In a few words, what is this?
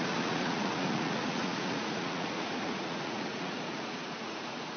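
ocean waves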